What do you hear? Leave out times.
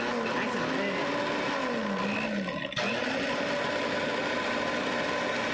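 Countertop blender with a glass jar running at full speed, churning a thick purple potato and coconut milk mix.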